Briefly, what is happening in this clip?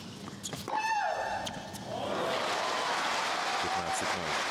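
Tennis rally.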